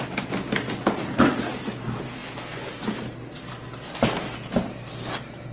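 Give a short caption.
Cardboard boxes and packaging being handled: rustling and scraping with several sharp knocks as a boxed airsoft pistol is lifted out of a shipping carton and its box opened.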